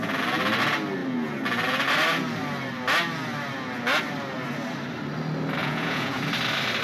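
Yamaha RX-King two-stroke single-cylinder engine, bored to 140cc and tuned for road racing, revved repeatedly by hand on the throttle, its pitch rising and falling with each blip. Two sharp cracks about a second apart come near the middle.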